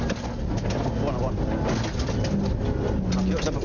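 Suzuki Grand Vitara cross-country rally car driving hard on a gravel track, heard from inside the cabin: a loud engine and tyre-and-gravel noise with repeated sharp knocks from stones and the chassis.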